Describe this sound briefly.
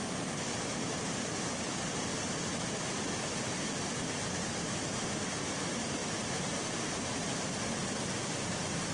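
Waterfall pouring over rock into a pool: a steady, heavy rush of water, strongest in the high hiss.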